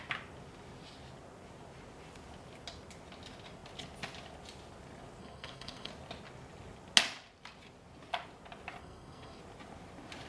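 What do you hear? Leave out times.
Hard plastic Minion-shaped storage box being set on a small table and its lid handled: scattered clacks and knocks.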